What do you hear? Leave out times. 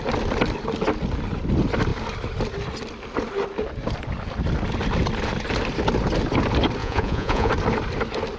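Mountain bike riding downhill over rough trail: wind buffeting the microphone over a steady rumble of tyres and a constant clatter of small knocks and rattles from the bike.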